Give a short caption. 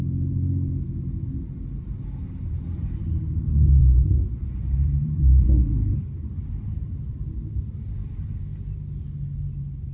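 Exhaust of a Honda Accord's 3.5 L V6 with the muffler deleted, running while driving.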